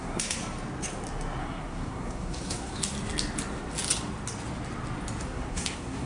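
Kitchen scissors snipping through raw chicken legs: a run of short, sharp snips and clicks at an uneven pace, most of them bunched in the middle.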